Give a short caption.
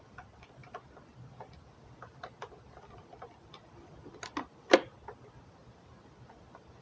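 Scattered small clicks and light knocks of a Henry AR-7 .22 survival rifle being taken apart by hand, with its receiver being undone from the stock.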